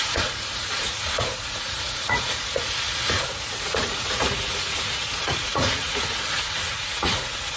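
Shrimp fried rice sizzling in a hot wok as it is stir-fried with a wooden spatula: a steady sizzle with the spatula scraping and knocking against the pan roughly once a second.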